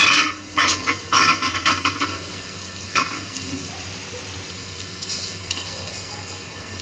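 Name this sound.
pot lid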